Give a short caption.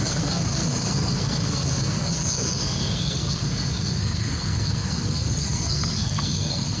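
Outdoor forest ambience: insects chirping in a fast, steady, pulsing trill.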